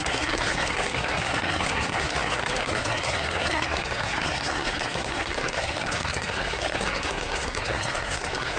Sound effects > Objects / House appliances
Kitchen cooking sound recorded in stereo. Boiling water and sizzling vegetables in the backround.